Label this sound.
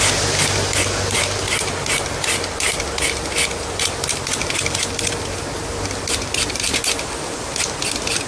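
vegetable peeler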